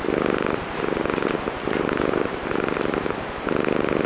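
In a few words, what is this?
cat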